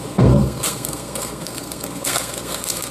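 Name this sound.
plastic bag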